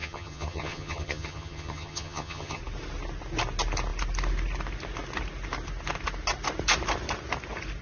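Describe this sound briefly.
Baby Eurasian red squirrel suckling at a feeding syringe's rubber teat.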